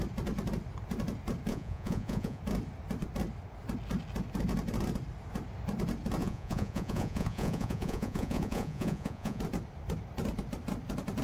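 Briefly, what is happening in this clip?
Kerala temple fireworks (vedikettu) in a continuous rapid barrage of firecracker bangs, coming too fast to count and without a break.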